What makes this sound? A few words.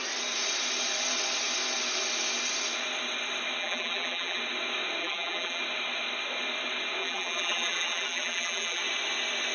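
belt grinder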